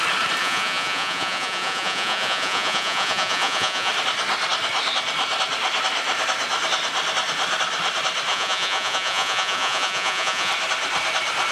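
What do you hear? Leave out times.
Märklin HO-scale model trains running on track: a steady motor whine with a fast, even rattle of wheels over the rails.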